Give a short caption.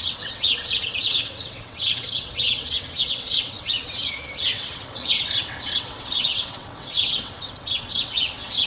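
Dawn chorus of several songbirds.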